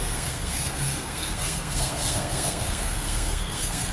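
A cloth duster wiping chalk off a blackboard in quick back-and-forth strokes, several a second, giving a dry rubbing sound.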